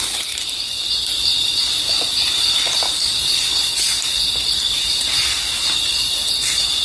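Steady, faint high-pitched drone of forest insects, a constant shrill band with a thinner, higher one above it, with a few soft ticks and rustles near the start.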